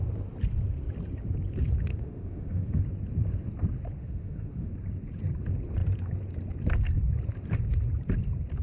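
Wind buffeting the camera's microphone on open water, a gusting low rumble, with a few short sharp splashes or knocks of water against the kayak.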